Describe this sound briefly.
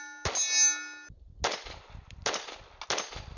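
A Staccato XC 2011 pistol firing a string of about ten shots, with steel targets clanging as they are hit.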